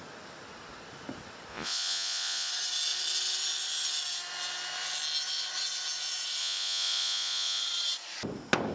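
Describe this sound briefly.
Woodworking: a few knocks.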